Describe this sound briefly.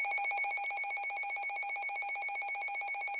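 NOAA Weather Radio alert on Midland weather radios: two short screeching SAME data bursts.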